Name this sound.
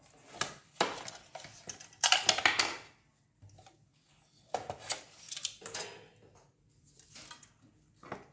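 circuit board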